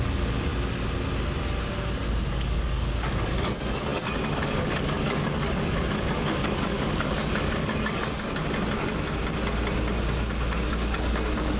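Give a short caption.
Hitachi Zaxis 225 hydraulic excavator's diesel engine running steadily under load while its hydraulics work the boom and arm. Brief thin high squeals come and go over the running.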